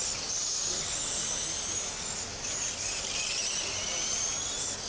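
Radio-controlled Late Model race cars lapping a small oval, their motors giving high-pitched whines that rise in pitch and break off every couple of seconds as the cars speed down the straights and ease off into the turns.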